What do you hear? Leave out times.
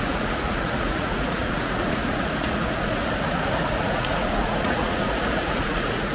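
Steady rush of flowing water, with a few short low thumps.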